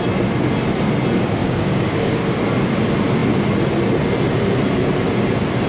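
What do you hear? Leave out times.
Enoshima Electric Railway (Enoden) electric train passing close by on street-running track: a steady rumble of wheels and running gear with a faint high steady whine.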